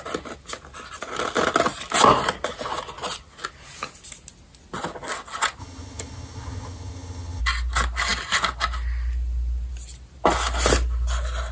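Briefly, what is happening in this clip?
Small plastic camera mounting parts and packaging being handled: rustling and scraping with sharp clicks.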